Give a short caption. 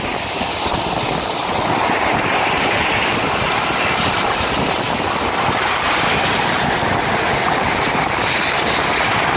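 Surf breaking and washing up a sandy beach, with wind.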